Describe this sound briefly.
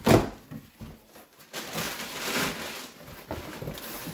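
Packing tape torn off a large cardboard shipping box.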